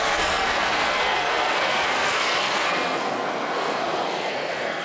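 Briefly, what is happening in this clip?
Radio-controlled model Concorde's jet engines at full power on the takeoff run, a loud rushing whine.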